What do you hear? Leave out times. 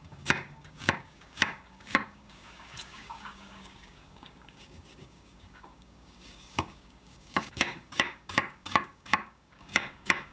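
Kitchen knife cutting a honey melon on a wooden cutting board, its blade knocking on the board.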